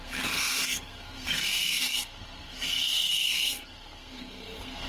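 Wood being turned on a lathe: a tool pressed against the spinning wood in four short scraping strokes with brief pauses between them, stopping about three and a half seconds in.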